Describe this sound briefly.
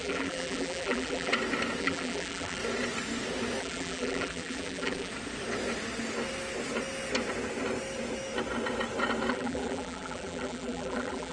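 Wanhao Duplicator i3 Plus 3D printer at work early in a print: its stepper motors whine in short, shifting tones as the print head and bed move, over the steady whir of its cooling fans.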